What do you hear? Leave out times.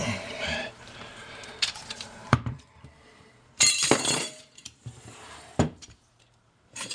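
Scattered knocks, clicks and metallic clinks from a fire extinguisher and its metal mounting bracket being handled against a wall.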